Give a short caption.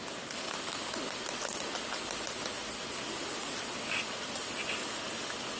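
Irregular wet clicks and crunches from a Eurasian beaver chewing water plants, over steady, fast-pulsing high chirping of insects.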